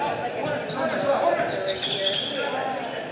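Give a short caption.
Basketball game in a gym: the ball bouncing on the hardwood court and players' voices calling out, with the echo of a large hall.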